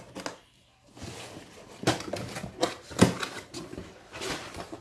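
Cardboard shipping box being opened and handled: irregular rustling and scraping, with a few sharp knocks about two and three seconds in.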